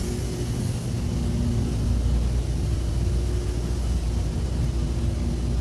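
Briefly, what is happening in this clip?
Steady low mechanical rumble with a faint hum above it.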